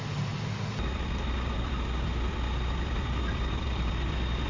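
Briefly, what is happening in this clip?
Backhoe's diesel engine running as the machine drives along a lowbed trailer deck.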